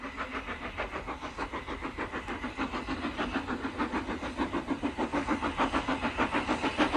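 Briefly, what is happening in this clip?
Steam locomotive working hard on its approach, its exhaust beating in a fast, even rhythm that grows steadily louder as it draws near.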